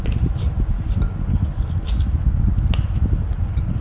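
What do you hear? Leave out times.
Close-miked mouth sounds of eating a curry-soaked chicken leg by hand: wet chewing, lip smacks and bites at the drumstick, with many small scattered clicks.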